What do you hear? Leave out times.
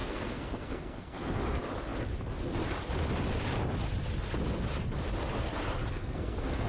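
Wind rushing over an action camera's microphone at speed on a ski slope.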